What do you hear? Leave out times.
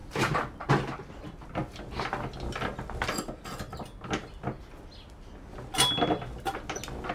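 Hand-cranked Enerpat copper wire stripper being worked as thick, kinked scrap copper cable feeds through its rollers and blade: irregular metallic clicks, clunks and rattles from the unbolted machine.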